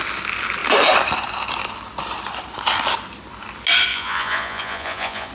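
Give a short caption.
Small silicone zip coin purse being handled.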